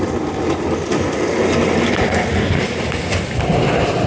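G-scale model train's die-cast metal wheels rattling and clicking along the track as the train runs slowly by, with a few sharper ticks about two to three and a half seconds in.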